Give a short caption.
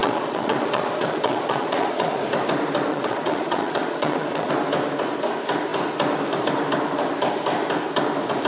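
Dense, rhythmic rattling and clicking from Aztec dancers' percussion.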